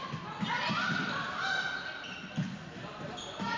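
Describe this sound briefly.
Voices calling out across a floorball game in a large, echoing sports hall, over the sharp clicks of plastic floorball sticks and the ball on the court floor.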